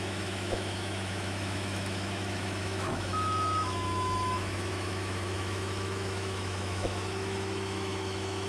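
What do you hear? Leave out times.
Diesel engine of a ten-wheel dump truck loaded with tens of tons of coal, running with a steady low hum as it pulls up a steep hairpin climb.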